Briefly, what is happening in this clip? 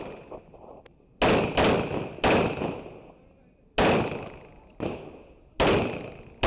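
Semi-automatic pistol shots fired mostly in quick pairs, about ten in all over a practical-shooting course of fire. Each sharp crack trails off in a short echo.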